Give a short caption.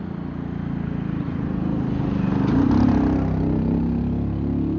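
Motor vehicle sound on a road.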